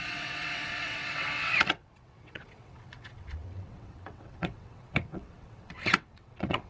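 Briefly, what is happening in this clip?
Cordless drill/driver driving a door-panel screw.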